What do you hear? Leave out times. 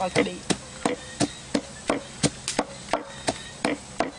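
Wooden pestle pounding steadily in a clay mortar.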